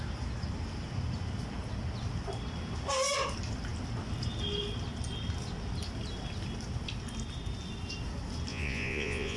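A golden Fayoumi baladi hen gives one short, loud squawking cluck about three seconds in. Faint high chirps follow twice later.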